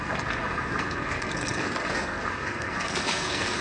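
A fishing boat's engine running steadily under a constant crackle of small clicks, with one sharp knock about three seconds in.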